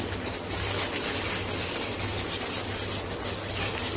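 Aluminium foil crinkling steadily as it is pressed and smoothed down over the rim of a biryani pot to seal it.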